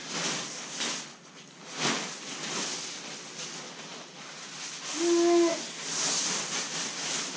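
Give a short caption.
Marmot Tungsten 2-person tent fabric rustling and swishing in irregular bursts as it is handled, spread out and lifted.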